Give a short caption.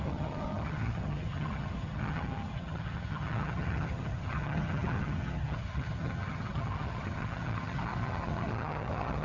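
Wind noise buffeting an action camera's microphone during a ski run, with skis scraping over packed snow.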